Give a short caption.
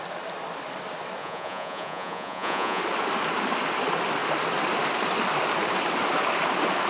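Shallow rocky river running.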